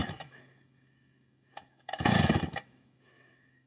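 Vintage Stihl 045 AV two-stroke chainsaw being pull-started: two short, loud pulls of the starter cord about two seconds apart, with the engine turning over but not starting.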